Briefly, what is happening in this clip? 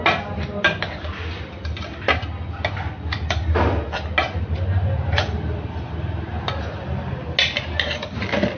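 A steel spoon clinking and scraping against the inside of a steel mixer-grinder jar, getting out ground biscuit powder: many sharp, irregular clinks over a steady low hum.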